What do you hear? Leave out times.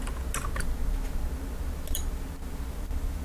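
Computer keyboard typing.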